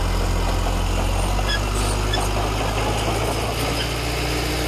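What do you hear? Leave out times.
Diesel engine of heavy earthmoving machinery running steadily, its low note shifting a little as the load changes.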